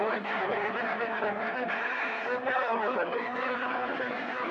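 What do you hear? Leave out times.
CB radio receiver playing a strong incoming skip signal: garbled voices of distant stations through heavy static hiss, with steady whistling tones running under them.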